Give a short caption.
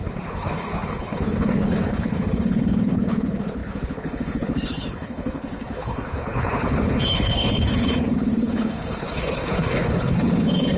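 Bajaj Pulsar 200NS single-cylinder engine running at low road speed, its note swelling and easing as the throttle is opened and closed, with road and wind noise. Vehicle horns toot briefly several times.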